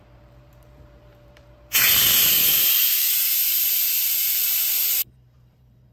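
A loud, steady hiss that starts abruptly about one and a half seconds in and cuts off suddenly about three seconds later.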